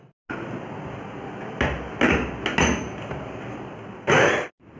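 A steel spoon clinking and knocking against a glass bowl while soaked chickpeas are scooped out: three sharp clinks about two seconds in, then a short louder rattle near the end.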